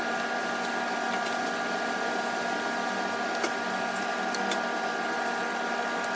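A steady hum with several fixed pitches over a soft hiss, with a few faint ticks, as batter cooks in a hot oiled nonstick pan.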